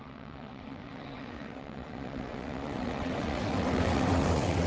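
Great Western Railway Intercity Express Train approaching at speed on the fast line, its roar growing steadily louder as it nears and peaking near the end. A steady low hum under it drops away about three and a half seconds in.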